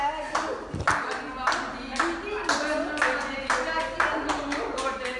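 Group hand clapping in a steady rhythm, about two claps a second, keeping time for giddha folk dancing.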